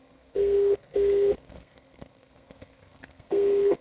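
Telephone ringback tone: the called line ringing in the double-ring pattern, a steady tone in two short bursts, then a pause, heard twice.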